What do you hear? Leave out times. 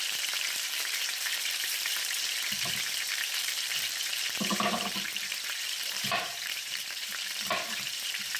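Meatballs sizzling in hot oil in a frying pan, a steady hiss.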